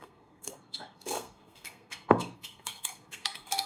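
Slurping and gulping of broth drunk straight from a large ceramic soup bowl, mixed with the clatter of dishware. A sharp knock of a bowl on the table comes about two seconds in, and another near the end.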